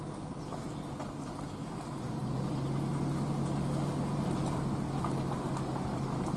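Pickup truck driving slowly, heard from inside the cab: a steady low engine hum with tyre and road noise, growing louder about two and a half seconds in as the truck picks up a little speed.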